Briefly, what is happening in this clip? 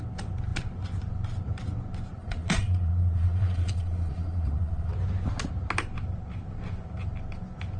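Precision screwdriver turning screws into the bottom panel of an Alienware M15 laptop: scattered light clicks and ticks.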